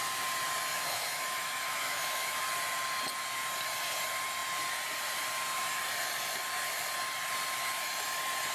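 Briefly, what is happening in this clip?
Dyson V6 Absolute cordless stick vacuum's motor starting up and running with a steady high whine over the rush of suction.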